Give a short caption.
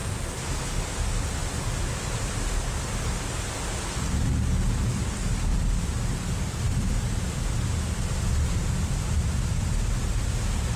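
Heavy rain pouring steadily with low rumbling thunder underneath.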